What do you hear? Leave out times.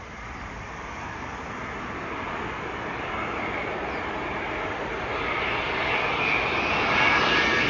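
Jet airliner on final approach passing low overhead.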